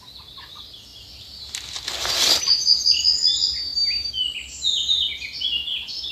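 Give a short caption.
Several small songbirds singing in a leafy wood, overlapping phrases of quick chirps and trills coming and going in bouts.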